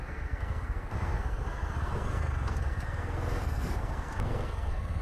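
Motorcycle engines running at low speed, a steady low pulsing engine note as the bikes turn and pull away.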